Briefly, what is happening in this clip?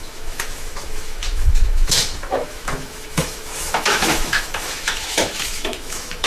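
Scattered sharp knocks and clicks of things being handled and set down.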